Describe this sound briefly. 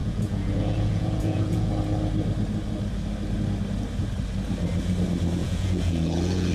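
Lifted Jeep Cherokee's engine running under load as it wades through a deep, weed-covered pond.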